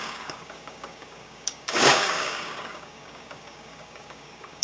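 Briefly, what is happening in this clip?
Large stick blender run in short pulses in a plastic tub of soap batter (oils and lye solution).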